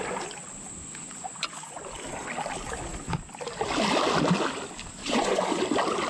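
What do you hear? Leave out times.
A kayak being paddled on a river.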